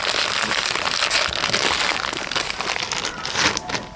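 White seasoning granules poured from a crinkling plastic bag into a clay mortar: a dense, gritty hiss of grains that thins out about three seconds in.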